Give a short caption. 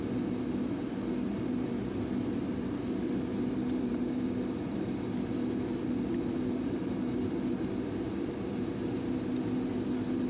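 Steady cabin drone of an Airbus A220-300 taxiing, its engines at idle, heard from inside the cabin: an even hum with a steady humming tone.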